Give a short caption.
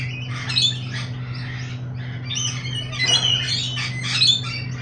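Several lorikeets chattering and squawking in quick, overlapping short calls, with a steady low hum underneath.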